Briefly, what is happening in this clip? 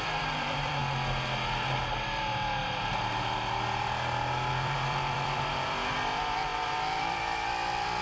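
Open modified race cars lapping an oval, their V8 engines easing off into the turns and accelerating out.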